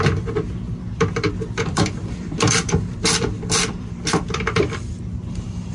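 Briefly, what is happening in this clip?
Hand tools on the mounting hardware of a catamaran's steering-gear track as it is unbolted and pulled out: a run of sharp metal clicks and scrapes in quick clusters.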